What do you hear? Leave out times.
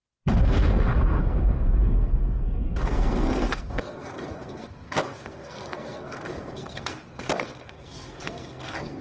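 Skateboard wheels rolling loudly over concrete pavement, broken by a few sharp clacks of the board striking the ground.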